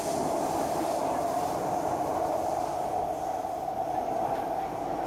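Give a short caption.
Metro train running, heard from inside the carriage.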